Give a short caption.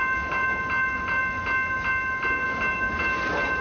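Amtrak Auto Train autorack cars rolling slowly past on the rails.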